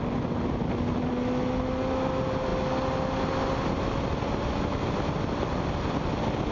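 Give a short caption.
Heavy, steady wind noise over the microphone of a camera mounted on a sport motorcycle at track speed. The engine's note sounds faintly underneath, its pitch drifting slowly up and down with the throttle.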